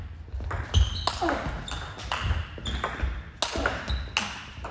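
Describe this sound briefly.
Table tennis rallies: the plastic ball clicks rapidly back and forth off bats and table, with short high pings. Loud, drawn-out shouts break in.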